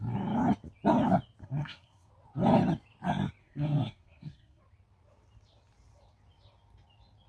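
Dog growling and barking in play, about six short bursts in the first four seconds. Faint bird chirps follow in the quieter second half.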